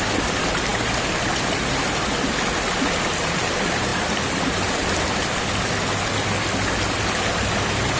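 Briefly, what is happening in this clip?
Shallow, rocky river flowing over stones: a steady rush of running water.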